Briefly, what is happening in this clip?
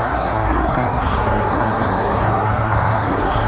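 Insects chirping.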